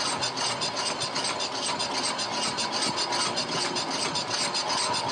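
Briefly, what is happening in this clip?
Boring bar cutting the weld-built-up bearing bore of a differential housing back to bearing size.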